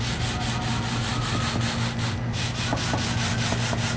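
Metal-bladed pet hair remover scraped in quick, rapid strokes over a cat tree's fleece carpet, about five strokes a second, dragging up cat hair. A steady low hum runs underneath.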